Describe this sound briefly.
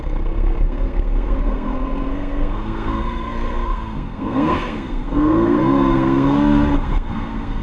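Dirt bike engine revving as it is ridden, its pitch rising and falling again and again, over a steady low rumble.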